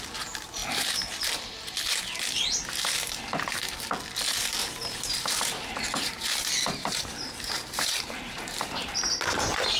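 Kitchen knife slicing through a handful of green scallions held in the hand, the pieces dropping into a bowl of raw pork: an irregular run of light crisp cuts and soft clicks.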